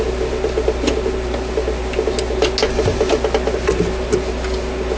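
Admiral suitcase record player's changer mechanism: a steady hum with fast, light ticking, and a few sharp metal clicks near the middle as the changer parts are worked by hand. The mechanism seems to be binding up a little.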